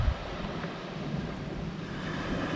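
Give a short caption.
Wind buffeting the microphone over the wash of small waves on a sandy shore, a steady hiss with uneven low rumbling.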